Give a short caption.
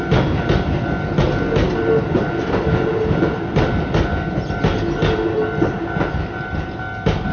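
A Keio Line electric train passes over a level crossing.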